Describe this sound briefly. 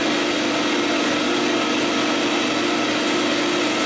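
Vutek UV-curable wide-format printer running while it prints onto rigid MDO sheets: a steady machine drone with a low hum, even in level throughout.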